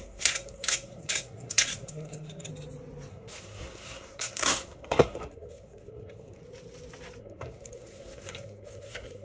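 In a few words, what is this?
food preparation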